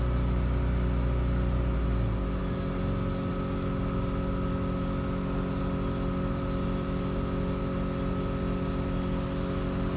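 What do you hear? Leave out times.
An engine running steadily at a constant speed.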